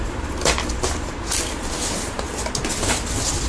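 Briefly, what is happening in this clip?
Plastic packing straps being cut and pulled off a cardboard-wrapped cast-iron sewing machine stand: a few sharp snaps and clicks.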